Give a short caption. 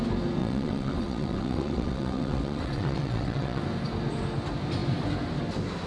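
Steady, heavy mechanical rumble of industrial machinery running, with a faint steady whine on top.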